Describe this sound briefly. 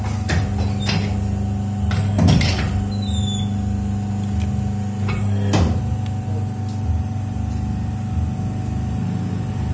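Plastic injection molding machine running with a steady motor hum, with several sharp knocks and plastic clatters over it.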